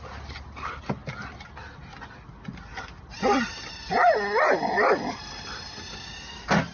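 Yellow Labrador retriever whining and yipping in several excited cries that rise and fall, over the steady high whine of an automatic dog-ball launcher running. Near the end the launcher fires the tennis ball with one sharp thump.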